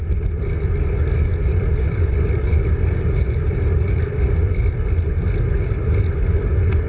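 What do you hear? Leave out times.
Steady, loud low rumble of wind and road vibration on a handlebar-mounted GoPro while a road bike rolls along a paved street.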